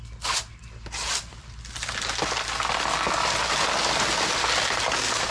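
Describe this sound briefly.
Blue plastic bag around a banana bunch rustling and crinkling as it is handled.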